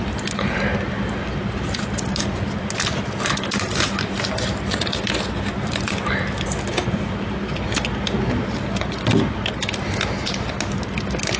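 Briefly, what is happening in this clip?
Utility knife and fingers working a pink magic clay block in its plastic wrapper.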